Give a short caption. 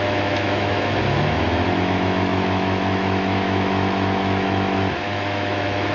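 Shark NV602 corded upright vacuum cleaner running with a steady motor hum.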